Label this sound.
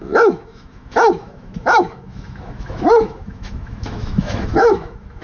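dog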